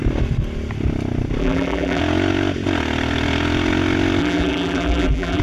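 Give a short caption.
Single-cylinder engine of a Honda Foreman 500 ATV through its aftermarket HMF exhaust, revving up and dropping back again and again as the throttle is worked on a rough trail.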